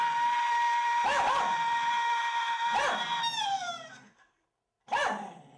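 A poodle barking in short, sharp bursts over a man's long, steady, high-pitched scream. The scream drops in pitch and dies away about four seconds in. After a brief hush, one more loud bark comes near the end.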